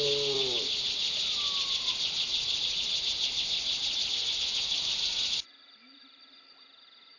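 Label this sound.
insects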